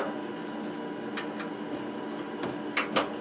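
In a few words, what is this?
clicks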